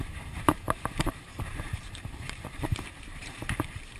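Ellsworth Evolve mountain bike clattering over a rocky trail: irregular sharp knocks and rattles from the tyres and bike striking rocks, over a steady low rumble of tyre and wind noise.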